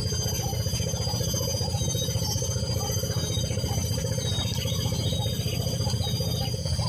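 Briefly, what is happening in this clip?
Steady low drone of a small motor running, unchanging in pitch, with faint steady high-pitched tones above it.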